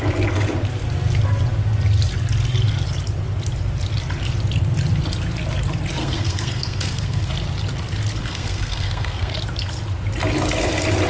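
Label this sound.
kitchen tap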